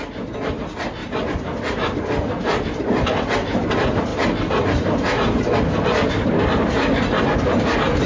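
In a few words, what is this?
stationary engine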